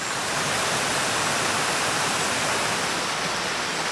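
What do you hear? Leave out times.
Steady rushing of a shallow river.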